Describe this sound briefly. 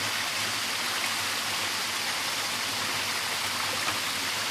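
Steady rushing of a small waterfall and stream.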